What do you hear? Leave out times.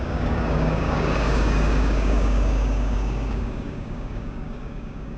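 High Speed Train (InterCity 125) running past at close range: steady diesel drone and rumble of coaches on the rails.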